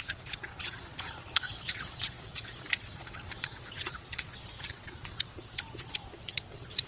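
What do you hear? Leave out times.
Boiled pig lung being torn apart by hand and chewed: a dense run of small, irregular wet clicks and smacks.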